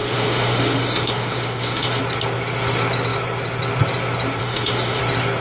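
Computer keyboard keystrokes and mouse clicks: scattered sharp clicks, some in quick pairs, over a low steady hum.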